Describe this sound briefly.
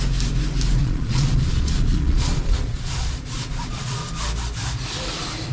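Palms rolling a long rope of flour dough back and forth on a granite countertop: a steady rubbing.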